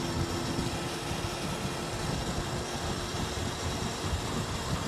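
Wind rushing and buffeting on the microphone, a steady loud noise with irregular low thumps. A faint steady hum underneath fades out in the first couple of seconds.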